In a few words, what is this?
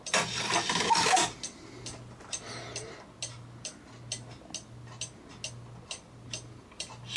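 cuckoo clock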